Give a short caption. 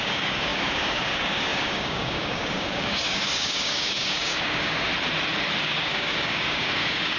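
Steady, loud running noise of a snack-pellet production line's machinery.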